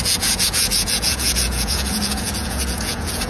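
Paper towel rubbing over an alloy wheel's spokes in quick, even back-and-forth strokes, wiping off plastic dip residue. The strokes fade near the end.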